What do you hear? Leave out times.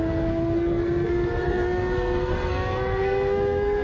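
2014 Kawasaki ZX-10R's inline-four engine at high revs under hard acceleration, its pitch climbing steadily.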